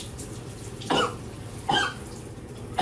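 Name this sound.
cough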